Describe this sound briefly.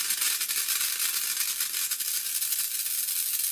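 Homemade potassium chlorate–fuelled model rocket motor burning in a static test with a steady hiss.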